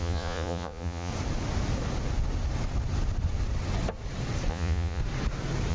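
Wind buffeting the microphone outdoors: a loud, steady rush with heavy low rumble, dipping briefly twice.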